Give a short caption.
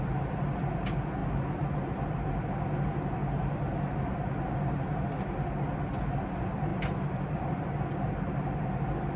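Steady drone inside an airliner's cabin in cruise flight: engine and airflow noise with a low hum, unchanging throughout.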